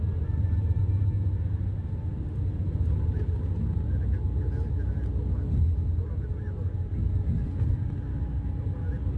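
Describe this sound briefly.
Steady low road rumble of a vehicle travelling at highway speed, heard from inside the cabin: engine and tyre noise through the window glass.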